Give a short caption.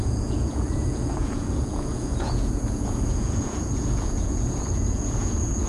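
Insects shrilling in a steady high-pitched drone.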